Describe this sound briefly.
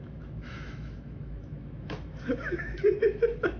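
Kitten scrabbling in a tray of pellet cat litter, the pellets clicking over a steady low hum.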